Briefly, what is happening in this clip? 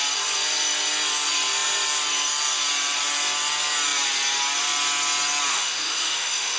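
Handheld angle grinder with a cutting disc running steadily as it cuts a 4 mm GRC fibre-cement board, a motor whine over the hiss of the disc grinding through the board.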